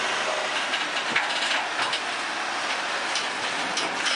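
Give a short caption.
Terex all-terrain mobile crane's diesel engine running under load as it climbs the steel ramps onto a lowboy trailer, with repeated clanks and knocks from the ramps and trailer deck.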